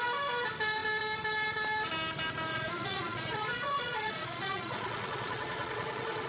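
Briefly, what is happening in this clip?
Bus telolet horn, a set of electric horn trumpets playing a quick tune of short notes stepping up and down.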